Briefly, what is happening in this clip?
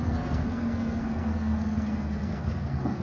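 Bus engine and drivetrain heard from inside the passenger cabin: a deep rumble with a steady whine that creeps up in pitch while the bus cruises.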